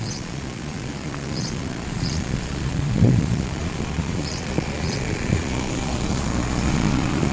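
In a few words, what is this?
vehicle engine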